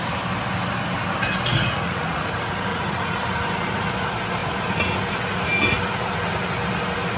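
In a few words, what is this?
strainer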